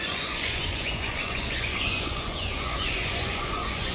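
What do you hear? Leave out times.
Outdoor rural ambience: birds chirping and calling, over a steady high-pitched insect drone, with low wind rumble on the microphone. A few light knocks stand out.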